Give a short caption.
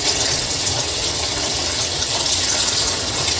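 A fresh batch of marinated chicken pieces deep-frying in hot oil in an iron kadai: a steady sizzle with many small crackles.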